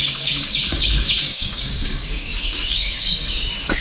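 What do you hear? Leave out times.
Small birds chirping and twittering continuously.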